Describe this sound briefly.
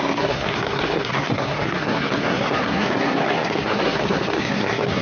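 Heavy, steady rain falling on a fabric canopy tent overhead, a dense patter of countless drops that the speaker calls pretty loud in the tent.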